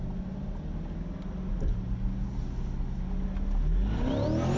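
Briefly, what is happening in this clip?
Twin-turbocharged C8 Corvette's 6.2-litre LT2 V8 at full throttle from a launch.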